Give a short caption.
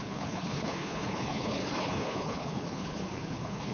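SS8 electric locomotive passing close by with a thin whine that dips slightly in pitch. A rake of 25Z passenger coaches follows, rumbling past with a few sharp wheel clacks over the rail joints.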